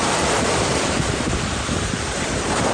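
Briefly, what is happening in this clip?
Small waves breaking and washing onto a beach, with wind buffeting the microphone.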